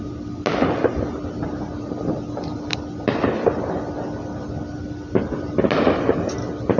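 Distant fireworks going off: about six sharp bangs at uneven intervals, the loudest cluster about five and a half seconds in, some followed by a short crackle. A steady low hum runs underneath.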